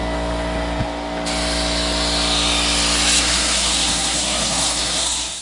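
Compressed-air spray gun hissing steadily as it sprays paint onto the hull, over a steady low hum; the hiss comes in about one and a half seconds in, after a short click, and everything fades out near the end.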